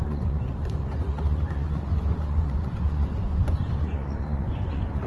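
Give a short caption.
Low, steady outdoor rumble of wind on the microphone, with a few faint soft taps of hands on a basketball and faint bird chirps.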